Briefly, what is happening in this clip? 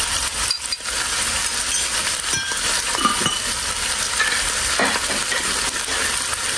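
Beef tendon pieces with lemongrass and chili paste frying in a pot: a steady, even sizzle, with a few light knocks of utensils against the pot and stirring with wooden chopsticks.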